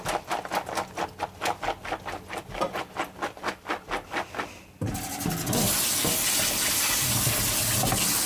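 Drained beans shaken in a colander, a rhythmic shuffling rattle about four times a second. Past halfway a kitchen faucet runs water over them in a steady stream for about four seconds, then stops.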